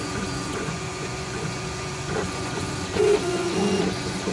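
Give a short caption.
CTC dual-extruder 3D printer printing: its stepper motors whine in short tones that keep jumping to new pitches as the print head and bed move.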